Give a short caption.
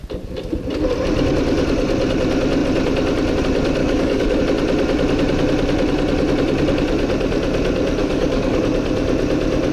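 Domestic electric sewing machine running steadily at stitching speed, sewing a seam around two layered fabric panels.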